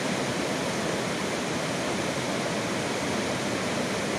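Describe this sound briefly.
Steady rush of running water.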